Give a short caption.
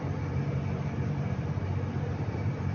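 Heavy truck's diesel engine running steadily at cruising speed, heard from inside the cab as a low drone over road noise.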